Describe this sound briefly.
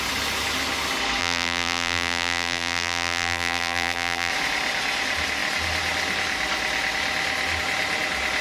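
Horizontal band sawmill sawing lengthwise through a log: the band blade cuts steadily through the wood over the machine's running, with a steady high whine that holds throughout.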